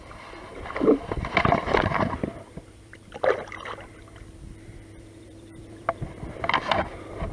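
Water splashing as a pike is held in the lake beside a boat and released, in three short bursts: a longer one about half a second in, a brief one near the middle and a sharp one near the end.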